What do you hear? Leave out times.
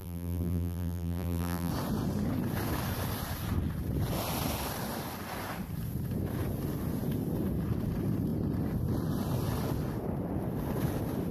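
Wind buffeting the microphone of a camera carried by a skier going downhill.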